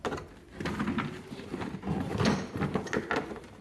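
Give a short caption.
Hands handling and fitting the plastic body parts of a scooter: scattered clicks, knocks and rubbing of plastic.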